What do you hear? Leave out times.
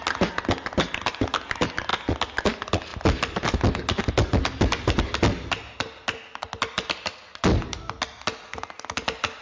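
Live beatboxing with quick clicks and deep thumps, over rapid tapping footwork from a dancer on a stage floor.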